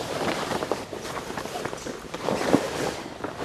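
Rustling and crinkling of Simms chest-wader fabric as the waders are stepped into and pulled up to the waist, with shuffling feet and one sharp knock about two and a half seconds in.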